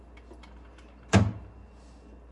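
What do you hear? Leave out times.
Rubber hose and plastic bilge pump being handled as the heat-softened hose is worked onto the pump's outlet: a few light knocks and rubbing sounds.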